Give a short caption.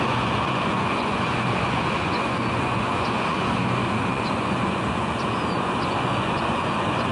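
Steady rushing noise of wind and surf on the exposed nest microphone.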